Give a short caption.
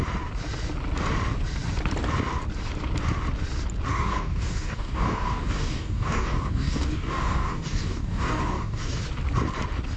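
A mountain bike is ridden hard down a rough, loose trail: continuous rattling, knocking and tyre and wind noise.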